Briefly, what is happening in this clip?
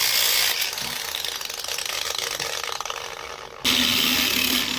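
A few light clicks and taps as a sanding disc is pressed onto the grinder's hook-and-loop backing pad.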